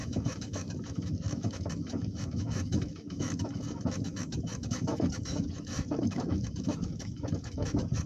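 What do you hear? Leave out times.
A donkey's hooves and a person's footsteps moving along, an irregular patter and rustle of steps.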